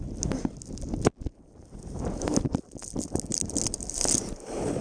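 Snowboard edges scraping and chattering over packed snow at race speed, with wind buffeting the camera's microphone. Scattered sharp knocks, a brief lull about a second in, and a loud hissing carve a little before the end.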